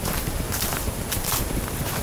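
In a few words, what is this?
footsteps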